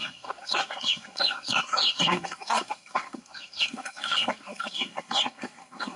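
A flock of free-ranging chickens clucking and calling, many short falling calls overlapping one another, with a single sharp click about two and a half seconds in.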